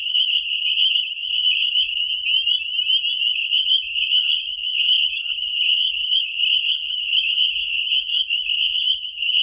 Tumbling Cir, Oakwood, GA, USA - Frogs on a spring evening at Tumbling Creek Woods
Behind the University of North Georgia, a small wetland becomes the venue for a chorus of frogs. I went out there hoping to photograph a heron feeding in a pool, but I came back with this number instead. Recored with Zoom H6 and shotgun mic.